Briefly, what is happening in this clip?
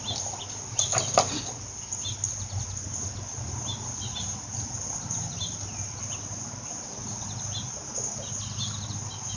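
Outdoor summer ambience: a steady high drone of insects, with scattered short bird chirps.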